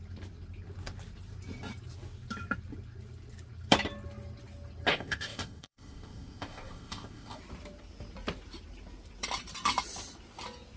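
Tableware clinking and knocking: stainless steel bowls, chopsticks and a wooden rice paddle against a metal pot as rice is served, in scattered separate clinks, the loudest about three and a half seconds in.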